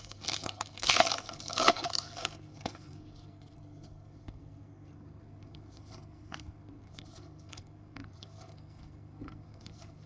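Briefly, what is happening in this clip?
Baseball trading cards being handled and flipped one by one: light clicks and slides of card stock.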